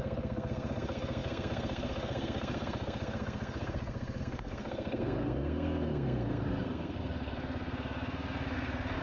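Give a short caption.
2018 KTM 500 EXC-F single-cylinder four-stroke dirt bike engine running at low revs while ridden slowly.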